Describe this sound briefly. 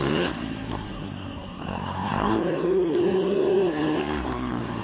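Yamaha YZ250F's four-stroke single-cylinder engine ridden on a dirt track.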